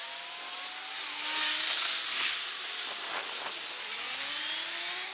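Road traffic at a city junction, sped up several times: passing vehicles become quick whooshes, with engine notes squeezed into high tones that glide up and down.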